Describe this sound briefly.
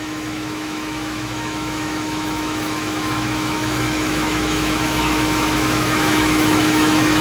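Pet dryer blower at a dog-wash station running, a steady rush of air through its hose with a steady motor hum, growing gradually louder.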